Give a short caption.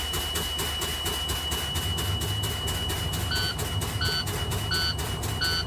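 Pierce fire engine's diesel idling while its air brake pressure is bled down below 60 psi, with a rapid even pulsing throughout.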